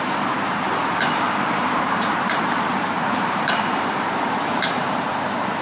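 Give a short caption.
Steady hum from an electric multiple unit standing at the platform.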